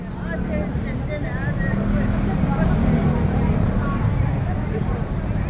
金山區大同里, New Taipei City - Walking through the traditional market
Walking through the traditional market
Sony PCM D50+ Soundman OKM II